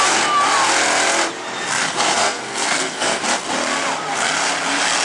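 Monster truck engine at full throttle as the truck runs down the track, very loud; the level drops about one and a half seconds in and then rises and falls unevenly.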